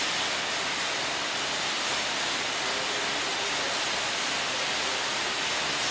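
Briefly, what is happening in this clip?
Steady rushing noise of air-resistance fan bikes (air bikes) being pedaled, their fan wheels churning air without a break.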